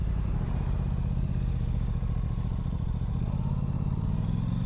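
Aprilia Tuono 660's parallel-twin engine running as the bike rides off at low speed, its pitch climbing through the second half as it accelerates, over a steady rush of wind and road noise.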